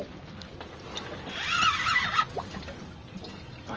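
Open-water ambience around a small fishing boat: water lapping and wind noise, with a few faint clicks. About halfway through, a brief high, wavering pitched sound.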